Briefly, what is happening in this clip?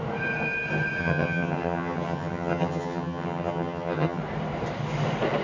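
JR East 701 series electric train running along the track, with a steady hum and frequent clicks of the wheels over rail joints.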